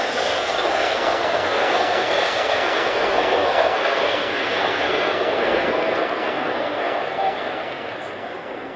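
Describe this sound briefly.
Boeing 747-400 jet engines at takeoff power during the takeoff roll, growing louder as the jumbo approaches and passes.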